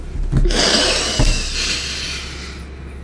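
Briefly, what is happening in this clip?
Stifled laughter from two people.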